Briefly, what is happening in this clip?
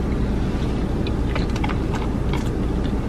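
A person chewing a mouthful of fried chicken sandwich: scattered faint mouth clicks and smacks over a steady low hum.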